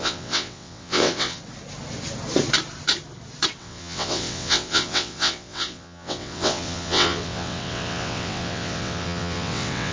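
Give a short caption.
A metal spatula scraping and clanking against a steel wok in fast, irregular strokes during stir-frying, over the sizzle of the frying food.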